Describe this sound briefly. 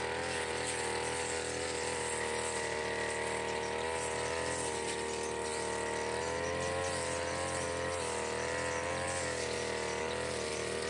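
Backpack brush cutter's small engine running steadily at high revs, its pitch wavering slightly up and down as the cutting head is swept through grass and weeds.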